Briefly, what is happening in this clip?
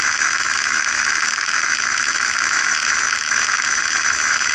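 Steady drone of an RV-9A light aircraft's engine and propeller with rushing wind, heard from inside the cockpit in level flight. It holds at one even, hissy pitch without change.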